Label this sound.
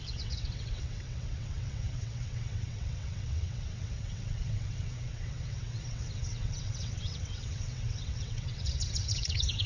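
birds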